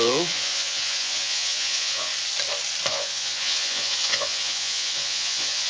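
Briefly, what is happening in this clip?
Sliced brown onions sizzling in hot oil in a wok, stirred with a wooden spatula that scrapes lightly against the pan now and then.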